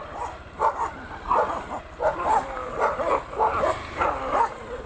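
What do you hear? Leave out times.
Two agitated dogs barking and yipping rapidly, over and over.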